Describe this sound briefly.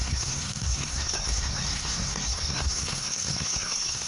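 Egg dosa batter and oil sizzling in a hot iron pan: a steady high hiss with scattered small pops and crackles.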